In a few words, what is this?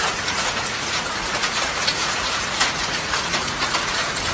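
wind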